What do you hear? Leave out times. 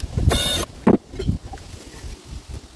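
Cardboard packaging rustling and being handled.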